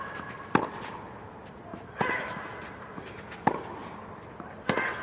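A tennis ball struck back and forth with racket strings in a rally on clay: five sharp hits, about one every second and a quarter.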